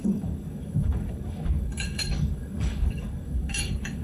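Light metallic clinks of brass pipe fittings and hand tools being handled: two close together about two seconds in and another near the end, over a low background hum.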